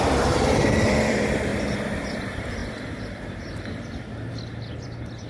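A car, an SUV, passing close by: its engine and tyre noise swells to a peak about half a second in, then fades away.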